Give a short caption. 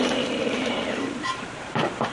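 Plastic bubble-wrap packing being handled and crinkled.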